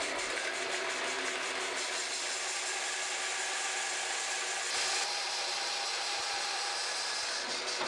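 Bandsaw running and ripping through a round, bark-covered tree limb, a steady hiss of the blade cutting wood over a faint motor hum. The cutting sound turns brighter and hissier about halfway through.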